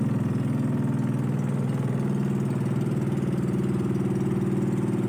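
Small engine running steadily at an even speed, a constant drone with no change in pitch.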